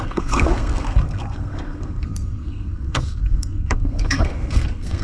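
A bass splashing at the surface as it is reeled in on a spinning rod, then swung aboard and flopping on the boat deck: a series of sharp knocks.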